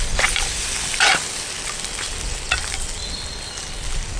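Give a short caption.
Metal tongs tossing spaghetti and seafood in a hot skillet over a campfire.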